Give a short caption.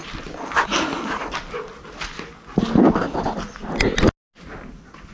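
Footsteps and a sharp knock on a dirt barn floor.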